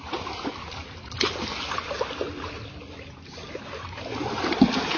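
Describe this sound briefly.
Water splashing as a large fish thrashes in a net in shallow muddy water.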